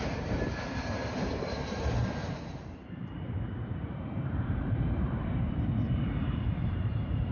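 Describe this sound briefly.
Jet airliner engines passing close by, a steady noise with several whining tones that glide down in pitch.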